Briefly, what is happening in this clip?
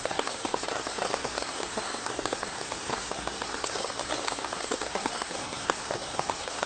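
Rain falling.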